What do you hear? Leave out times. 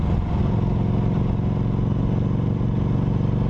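Harley-Davidson Night Rod Special's liquid-cooled V-twin engine and exhaust running under way, heard close up from the rear footpeg.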